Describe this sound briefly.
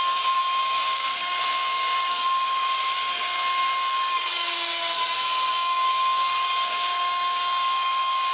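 CNC router's spindle motor whining steadily as a 1/4-inch end mill clears a shallow pocket in aspen on a rough area-clearance pass at 150 inches per minute.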